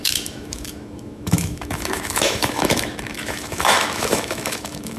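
Plastic shrink wrap crinkling and tearing as it is pulled off a sealed hobby box of trading cards: a run of sharp crackles with loud snaps about half a second, two and three and a half seconds in.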